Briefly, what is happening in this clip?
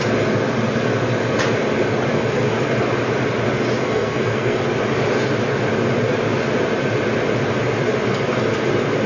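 Steady hum and rush of a kitchen exhaust fan over semolina frying in oil in a steel karahi on a gas flame.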